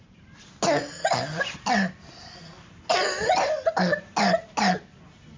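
A young child's bad cough: two bouts of hard coughing, three coughs about a second in and four more from about three seconds in.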